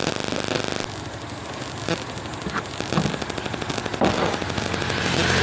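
A loud, fast, even rattle of rapid clicks that cuts off suddenly about a second in. A few separate knocks and clicks follow as the metal fan-motor housing is handled and turned over, one sharper knock about four seconds in. A rising noise with a low hum comes in near the end.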